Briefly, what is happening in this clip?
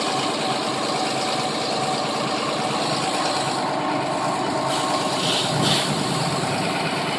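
Engine-driven pumping unit running steadily.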